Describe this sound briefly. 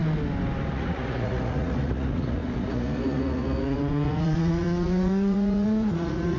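Kart engine heard onboard at racing speed, its pitch climbing along each straight and dropping sharply as the driver lifts and brakes for the corners, about half a dozen rises and falls in turn.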